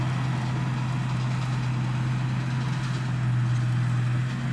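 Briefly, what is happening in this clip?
Heavy diesel engine of construction machinery running loudly and continuously. Its pitch sags and picks back up several times as the load changes.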